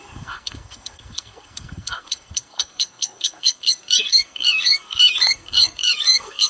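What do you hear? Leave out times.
Wild animal calls.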